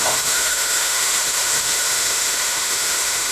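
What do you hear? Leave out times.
Onion-tomato-spice masala sizzling steadily in hot oil in a metal pot.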